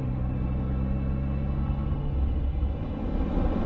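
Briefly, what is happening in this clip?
Triumph Speed Triple 1050's three-cylinder engine running at a steady cruise through an Arrow exhaust, with wind noise from riding. The engine note shifts to a new steady pitch a few times.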